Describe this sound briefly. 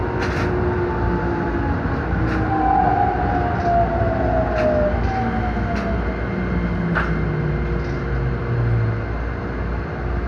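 Keikyu 1000-series electric train's traction motors whining down in pitch as it brakes to a stop.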